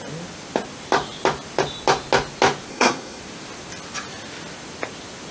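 Wooden mallet striking a chisel into timber held in a vise: a run of about eight sharp knocks, about three a second, starting about half a second in, then two faint taps later on.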